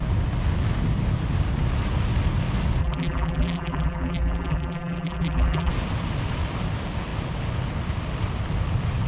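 Tropical-storm wind gusting and buffeting the microphone over surf breaking on the beach: a steady, unbroken rush of noise with a heavy low rumble.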